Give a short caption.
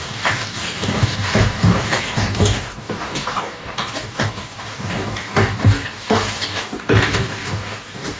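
Dishes and bowls being washed by hand in a stainless steel sink.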